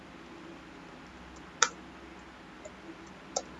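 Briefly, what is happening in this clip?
Scattered clicks of a computer mouse and keyboard.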